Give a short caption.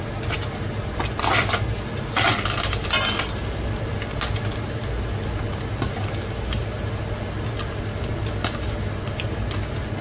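Smoked fish frying in sunflower oil in a non-stick pan: a steady sizzle with scattered sharp clicks and taps, over a steady low hum.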